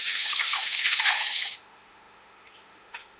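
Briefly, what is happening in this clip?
Water spraying from a garden hose spray nozzle onto potting soil in a grow bag, as a steady hiss in two spells.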